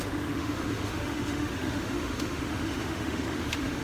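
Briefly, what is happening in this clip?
Steady city background hum with a low drone throughout, and faint, scattered mouth clicks from chewing a burger.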